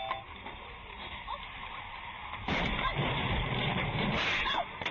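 Car crash heard from inside a following car: two loud crunching impacts, one about three seconds in and another about a second and a half later, over steady road noise.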